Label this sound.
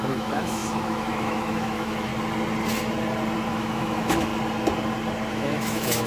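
appliance motor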